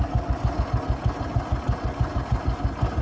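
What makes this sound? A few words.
motorcycle engine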